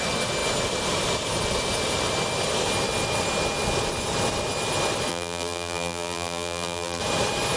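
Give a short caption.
Handmade jet turbine engine running.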